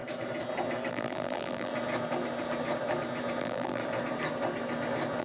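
1976 Gottlieb Card Whiz electromechanical pinball machine switched on, buzzing steadily from the moment it powers up, with faint regular ticking in the background. The buzz comes from a relay, which the owner thinks is the first ball relay; straightening the start relay's contacts has not cured it.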